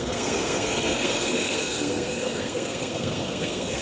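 Indistinct voices of people nearby over a steady outdoor background noise.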